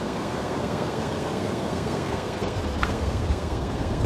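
Steady outdoor background hiss with low wind rumble on the microphone, growing stronger near the end, and a faint tick about three seconds in.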